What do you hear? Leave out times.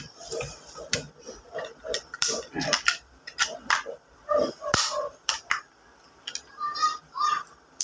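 Close-miked eating of mud crab: wet chewing and sucking of meat from pieces of shell, with sharp clicks and cracks of shell scattered irregularly throughout.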